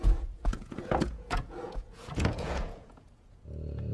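A run of wooden knocks and thuds as a bear paws at and knocks a wooden box on a table. A low bear growl starts near the end.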